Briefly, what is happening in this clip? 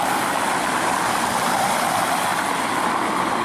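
Carris electric tram no. 563 running over street rails, steel wheels squealing in high whistling tones on the curves over a steady rolling rumble. The squeal comes and goes.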